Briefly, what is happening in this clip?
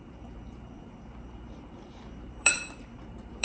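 Cutlery clinking against a dish or food container.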